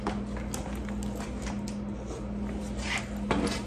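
Soft rustling and scattered light clicks of a tennis-ball package being handled and opened, over a steady low hum.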